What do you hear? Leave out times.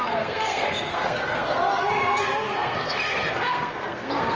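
Basketball game in a gym: a ball bouncing on the hardwood court, with indistinct voices of spectators and players in the hall throughout.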